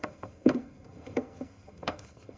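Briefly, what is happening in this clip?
Irregular light knocks and clicks, about half a dozen.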